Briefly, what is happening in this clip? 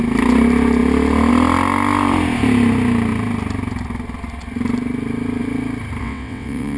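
ATV engine running close up under changing throttle while riding over a rocky, wet creek bed, with stones clattering and scraping under the tyres.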